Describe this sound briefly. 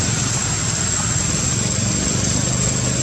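Steady low mechanical drone, like engine or traffic noise.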